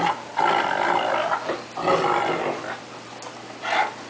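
Dogs growling in rough play-fighting between a cocker spaniel and a wolf-Akita mix; it sounds fierce but is play. A run of growls fills the first three seconds, then two short growls come about four seconds in.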